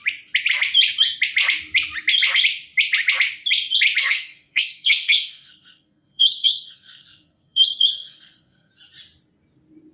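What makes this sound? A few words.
quail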